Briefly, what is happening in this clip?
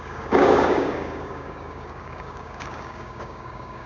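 Diesel engine of a tracked logging machine running steadily.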